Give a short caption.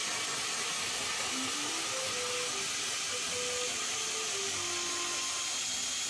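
Power ice auger drilling a fishing hole through lake ice, running steadily at full speed.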